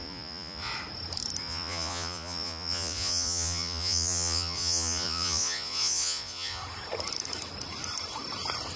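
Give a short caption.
Steady high insect trill, typical of crickets.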